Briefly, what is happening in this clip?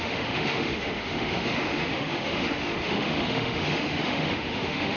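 Violent storm wind and wind-driven rain roaring steadily against large glass windows, heard from inside the room.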